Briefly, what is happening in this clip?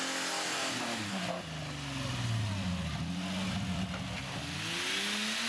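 Modified off-road 4x4 trucks' engines revving hard, the pitch rising and falling again and again as the drivers work the throttle to climb a steep sandy slope with the wheels spinning in loose sand.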